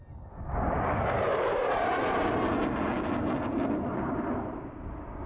Sound effects > Vehicles
Jet Flyby 01
aircraft, airplane, flyby, flying, jet, plane